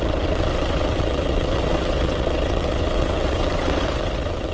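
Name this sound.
pickup truck engine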